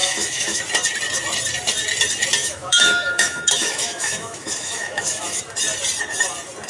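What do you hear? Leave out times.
A metal spoon stirring milk in a stainless-steel bowl, scraping and clinking against the sides throughout.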